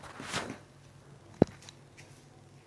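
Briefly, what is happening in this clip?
Handling noise from a man moving about in boxing gloves.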